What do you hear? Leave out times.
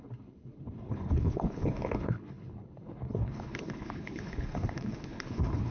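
Muffled underwater noise picked up by a camera held under the water: low rumbling and gurgling with many sharp clicks and knocks, coming in irregular stretches with short quiet gaps.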